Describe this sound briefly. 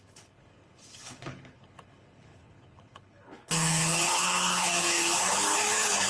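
A few light scrapes and taps on a thin metal sheet.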